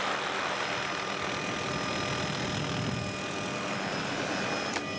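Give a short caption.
Helicopter engine and rotor heard from inside the cabin in flight: a steady drone with several high, steady whining tones.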